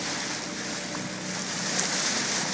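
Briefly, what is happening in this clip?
Steady rush of water along a sailboat's hull at the bow, mixed with wind on the microphone.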